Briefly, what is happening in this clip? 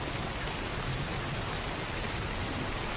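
Heavy rain falling steadily in a downpour, with low rolls of thunder swelling and fading under it several times.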